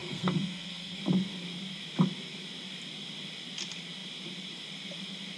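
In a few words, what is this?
boat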